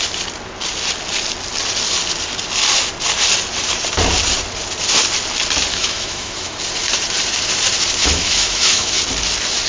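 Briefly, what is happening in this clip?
A plastic bag crinkling and rustling while raw marinated chicken is tipped into it and handled. Now and then a plastic jug knocks on the steel counter.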